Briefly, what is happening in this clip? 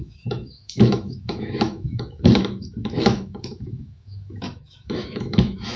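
Irregular clicks and knocks of an electric drill's keyless chuck being turned and tightened by hand onto a hole saw mandrel, with hands gripping and shifting on the plastic chuck sleeve.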